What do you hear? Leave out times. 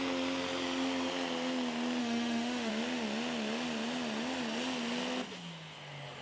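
Pro stock turbo-diesel pulling truck's engine at full throttle under load, dragging the sled.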